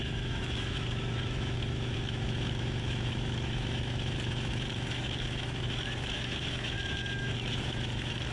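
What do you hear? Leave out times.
Motorcycle engine running steadily during a ride, its pitch holding nearly constant, over a continuous rush of noise.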